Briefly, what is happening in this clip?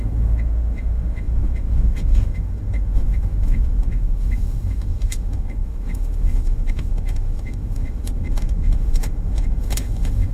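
Car cabin with the windows closed: low engine and road rumble fades as the car slows almost to a stop.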